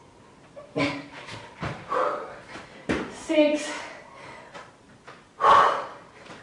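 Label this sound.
footsteps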